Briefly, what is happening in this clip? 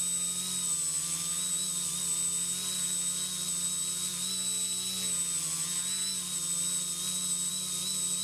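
Quadcopter's electric motors and propellers whining steadily in flight, the pitch shifting a little as the motors adjust.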